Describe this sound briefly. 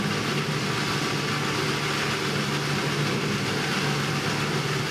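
Feucht OB Future II fallen-fruit harvester's engine running steadily while the machine works along the orchard row picking up apples.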